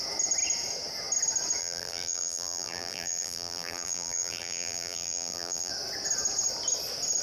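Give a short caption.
A steady, high insect chorus with a fast run of chirps above it, and short scattered calls from red birds of paradise beneath it.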